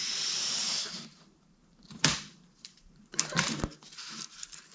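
Handling noise from measuring out a strip of rubber foam seal tape: a steady hissing rustle for about a second and a half, then a few sharp clicks and knocks.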